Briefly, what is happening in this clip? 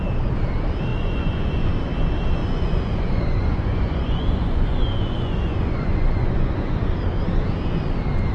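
Pilot boat's engine running at slow harbour speed, a steady low rumble.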